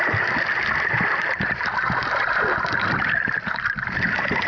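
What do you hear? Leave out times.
Water gurgling and sloshing over an underwater action camera held below the surface while snorkeling.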